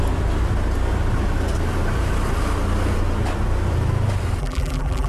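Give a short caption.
A rental motorcycle's engine running steadily as it rides slowly along a street, with a constant low rumble and wind rush over it.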